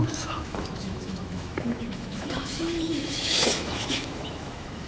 Autheuil, France - Eglise d'Autheuil
Enfants à l'intérieur de l'église, cloches, tempête à l'extérieur.